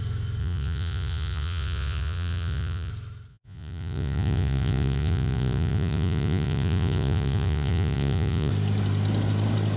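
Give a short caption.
Mitsubishi Pajero's 3.0-litre V6 engine running at steady low revs as the truck creeps up a steep forest slope on a winch line.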